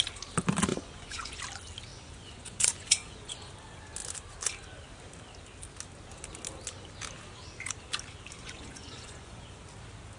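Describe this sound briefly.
Kitchen scissors snipping prawn shells and legs in scattered sharp clicks, with water dripping from the wet prawns.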